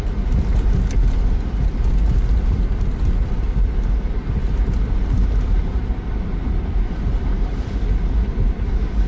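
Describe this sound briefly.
Car driving, with a steady low rumble of engine and tyres on the road.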